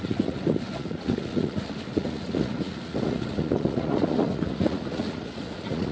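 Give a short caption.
Wind buffeting the microphone on a sailboat's deck: a loud, irregular, gusting rumble.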